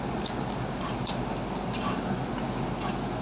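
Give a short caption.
Clear slime mixed with clay, makeup and glitter being squished and pressed by hand, giving faint, irregular sticky clicks and pops.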